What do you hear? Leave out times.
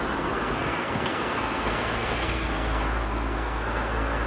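Highway traffic passing steadily.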